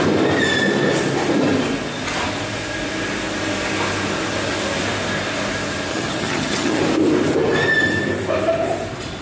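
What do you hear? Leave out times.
Pneumatic screed pump at work: a steady rush of compressed air driving sand-cement screed through the delivery hose into the discharge pot, with a few knocks along the way.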